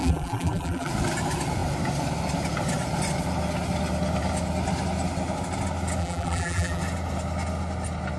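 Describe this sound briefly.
Tractor engine running steadily under load while pulling a rotary tiller and a three-row bed-forming plastic mulch layer through the soil.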